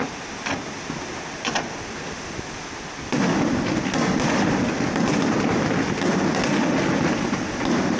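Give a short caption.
Fireworks display.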